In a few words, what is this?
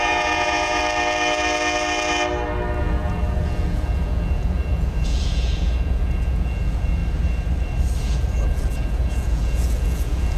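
diesel locomotive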